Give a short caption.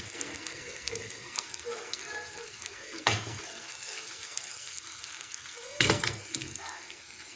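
Egg omelette sizzling in a nonstick frying pan, a steady hiss.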